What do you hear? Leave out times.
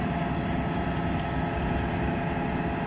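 Putzmeister M 42-4 truck-mounted concrete pump running steadily, its engine and hydraulics droning with a whine while the boom is moved.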